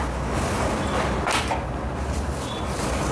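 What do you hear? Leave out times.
Sheets of paper rustling and sliding across a table as a paper sewing pattern is handled, moved and smoothed flat, with a few sharper scrapes and a low rumble underneath.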